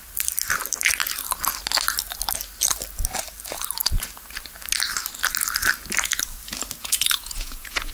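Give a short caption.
Close-miked chewing of Halloween jelly candies: many quick, irregular clicks and crunches of the mouth working the jelly, right at a binaural microphone.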